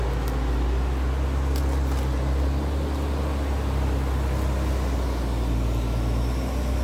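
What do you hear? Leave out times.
Caterpillar wheel loader's diesel engine running steadily close by, a deep low rumble.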